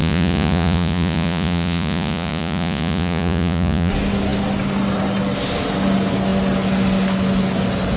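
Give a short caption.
Outboard boat engine idling steadily.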